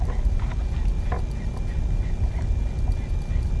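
Low, steady rumble of water and wind noise on the camera's microphone, with a few faint knocks.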